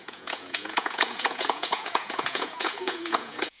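A group of people applauding, many hands clapping irregularly, with faint voices underneath; the clapping stops abruptly near the end.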